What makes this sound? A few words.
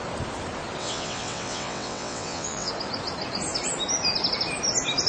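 bird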